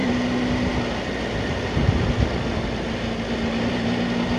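Motorcycle engine running steadily at low road speed, heard from the rider's own bike over wind and road noise, with two short bumps about two seconds in.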